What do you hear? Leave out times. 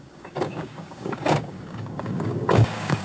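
A car door being opened and shut: a run of sharp clicks and knocks.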